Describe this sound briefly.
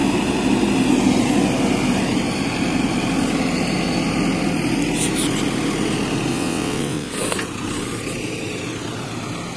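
JCB 3DX backhoe loader's diesel engine running steadily as the backhoe digs into a soil pile.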